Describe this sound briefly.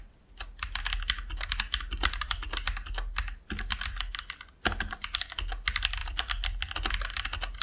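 Fast typing on a modded Anne Pro 2 60% mechanical keyboard with Gateron Red linear switches lubed with Krytox 205G0, EVA case foam, band-aid and burger mount mods, and Cherry-profile PBT keycaps.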